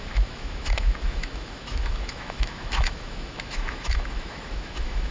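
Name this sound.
footsteps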